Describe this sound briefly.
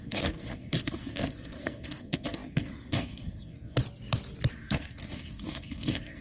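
Dry, cloddy soil scraped and broken up during hand weeding of a crop bed.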